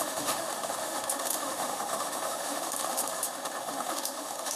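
A metal teaspoon clinking lightly now and then against glass jars and spilling salt, over a steady mechanical whirr.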